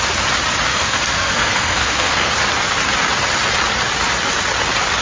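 Steady rain falling on a tent, heard from inside as an even hiss.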